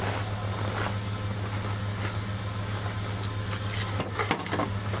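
Jetboil gas camp stove heating water: a steady hiss of the burner over a constant low hum. A few light clicks of gear being handled come about four seconds in.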